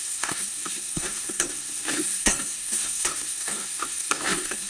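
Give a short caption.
Diced bacon and minced garlic sizzling in oil in a frying pan as the garlic fries toward golden brown.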